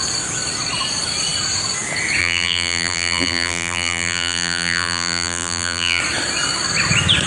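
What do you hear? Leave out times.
Forest ambience.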